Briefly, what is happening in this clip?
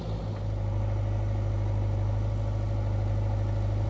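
Diesel tractor engine idling close by, a steady low drone whose note shifts a few times, with a few sharp clicks.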